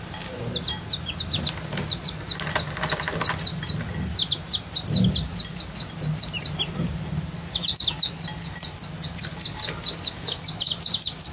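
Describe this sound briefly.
Ducklings peeping.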